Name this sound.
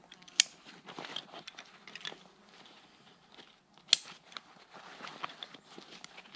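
backpack buckle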